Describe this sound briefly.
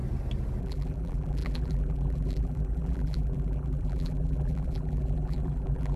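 BMW Z4 engine idling steadily, heard from inside the car, with scattered light ticks of raindrops landing on the car.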